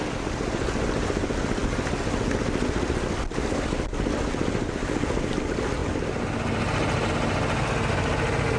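Sailboat's inboard engine running steadily under way, a low, even rumble with a fine regular pulse and a hiss of air and water over it.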